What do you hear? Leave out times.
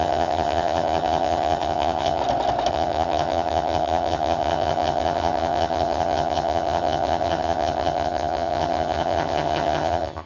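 Domestic sewing machine with a spring-loaded free motion foot running steadily at speed, its needle stitching in rapid even strokes through a quilt sandwich as the fabric is guided by hand.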